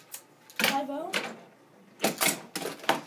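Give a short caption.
Hangnail handboard knocking and clacking against a wooden table and a metal pipe rail.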